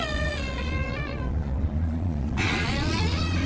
Sound effects > Objects / House appliances
Two, long door creaks. Recorded at Mike's Pizza and Grill.